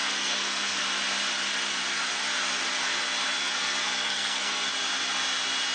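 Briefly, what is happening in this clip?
Radio-controlled helicopter fitted with lit RotorTech night blades, running steadily with a constant whir from its motor and spinning main and tail rotors.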